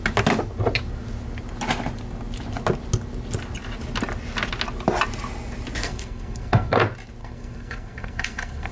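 Hand crimping tool and a shielded Cat6 RJ45 plug being handled: scattered sharp clicks and clacks, the loudest a short cluster about six and a half seconds in.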